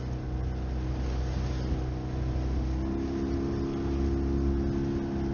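Small outboard motor on a skiff running steadily under way, cutting in abruptly just after the start; about halfway a second, higher hum joins the steady engine note.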